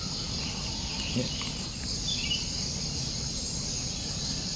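Steady high-pitched insect chorus, with a couple of faint taps a little over a second in and a few faint bird chirps.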